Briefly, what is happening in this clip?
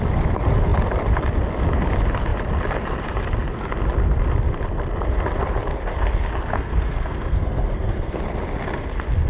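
Wind rumbling on the microphone during a ride over sand and gravel.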